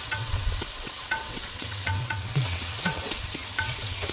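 Chopped bell peppers sizzling in hot oil with whole spices in a pot. A stirring spoon clinks and scrapes against the pot two or three times a second.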